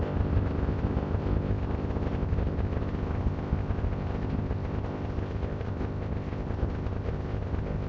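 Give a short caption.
Zenith CH701 light aircraft's engine and propeller running steadily in flight: a constant low drone with air rushing past the cockpit.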